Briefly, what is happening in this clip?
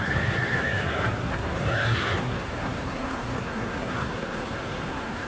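Steady rain falling.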